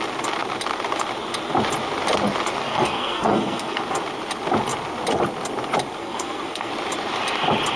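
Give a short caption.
Raindrops ticking irregularly on the car's windshield and roof over a steady hiss of rain, with a few louder knocks from heavier drops.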